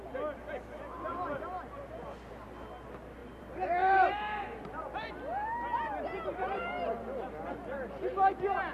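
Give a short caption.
Shouts and calls from voices around the soccer pitch, heard faintly and off-mic.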